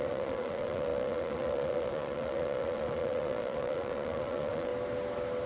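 Steady hum made of two close, unchanging tones with fainter overtones above them.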